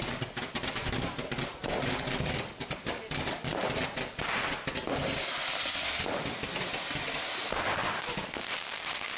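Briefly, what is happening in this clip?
Fireworks going off: ground fountains spraying sparks amid dense, rapid crackling and bangs.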